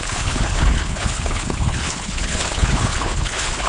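Wind buffeting the microphone over water sloshing around a small fishing boat, with scattered light clicks and patters as fish are scooped out of a mesh net with a woven basket.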